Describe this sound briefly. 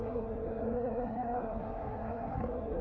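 BMW S1000RR's inline-four engine being ridden.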